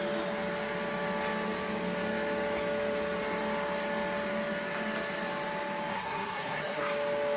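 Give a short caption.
Steady machine hum made of a few fixed pitches, with a few faint clicks over it.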